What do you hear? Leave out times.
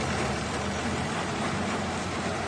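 Allis-Chalmers WD tractor's four-cylinder engine running steadily under load while it drives a two-row mounted corn picker through standing corn, the picker's working noise mixed in with the engine.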